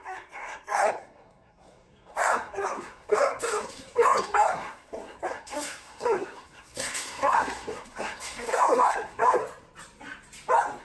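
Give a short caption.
Shelter dogs barking over and over in many short, sharp barks.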